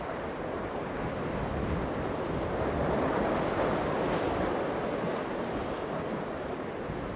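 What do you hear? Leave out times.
Wind buffeting the microphone over breaking surf, with the low drone of a center-console boat's outboard motors running through the waves.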